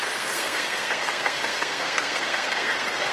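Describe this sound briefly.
Intermodal freight train of containers and trailers rolling past at speed: a steady rumble and clatter of wheels on rail joints.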